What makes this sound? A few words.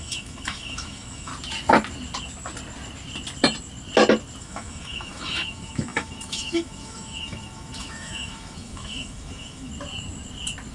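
firewood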